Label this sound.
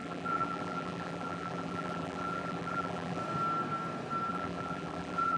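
backup alarm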